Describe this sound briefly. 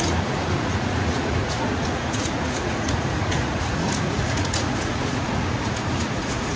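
Paintbrush bristles scrubbing dust and grit off the sheet-metal base of an opened Brother typewriter: a run of short, irregular scratchy strokes over a steady background hiss.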